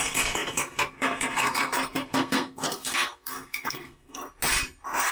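Metal scraping and clicking as a hand tool works against a homemade clamp made from a caulking-gun trigger mechanism and a bicycle chainring, in quick irregular strokes. The strokes thin out past the middle, and the loudest scrape comes near the end.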